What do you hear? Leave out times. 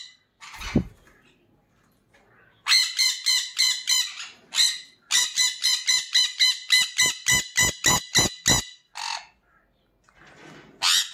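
Sun conures screeching.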